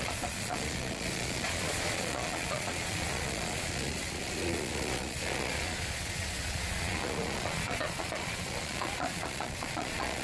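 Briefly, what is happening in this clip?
High-pressure washer spraying water against a truck, a steady hiss with many short crackling clicks scattered through it.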